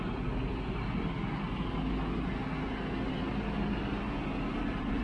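Liebherr LTM1300-6.2 all-terrain crane's diesel engine idling steadily, an even low hum.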